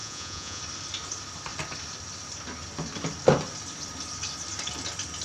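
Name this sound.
cooking oil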